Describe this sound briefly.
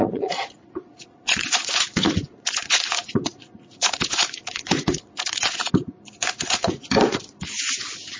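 2012-13 Rookie Anthology hockey card packs being torn open by hand: a series of crackling rips and crinkles of the foil wrappers, in irregular bursts.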